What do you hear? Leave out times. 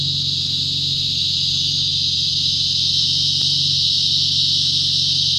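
Steady, high-pitched drone of insects singing in the trees, over a faint low hum.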